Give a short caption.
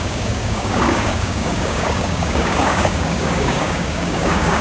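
Steady rushing of a shallow jungle river, with a few soft splashes from wading steps through water about knee-deep.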